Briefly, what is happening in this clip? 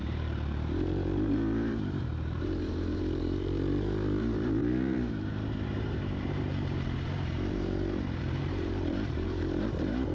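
KTM 250 XC-F dirt bike's single-cylinder four-stroke engine, revving up and down over and over as it is ridden hard, with brief drops in revs between pulls.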